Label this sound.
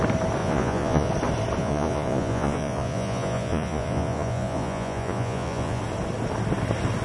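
turboprop aircraft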